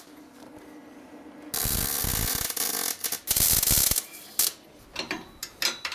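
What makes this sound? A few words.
welder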